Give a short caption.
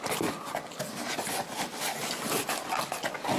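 A cardboard parcel being handled and opened, with a few sharp cardboard taps.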